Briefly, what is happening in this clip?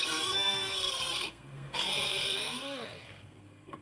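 Electric drill motor whining steadily as the bit bores through stacked plastic discs.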